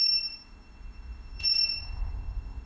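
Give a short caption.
Multimeter continuity beeper sounding four short, high beeps as the probes are touched to capacitor pads, with the last one very brief. Each beep means the pad being probed is connected to ground.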